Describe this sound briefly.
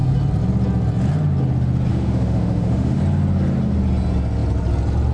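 A 4x4's engine running at crawling speed as it is driven through a crack in the slickrock, its pitch rising and falling a couple of times as the throttle is worked.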